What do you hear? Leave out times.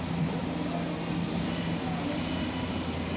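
Steady low electrical and mechanical hum of a powered-up You-Ji YV-1200 CNC vertical turning center standing idle.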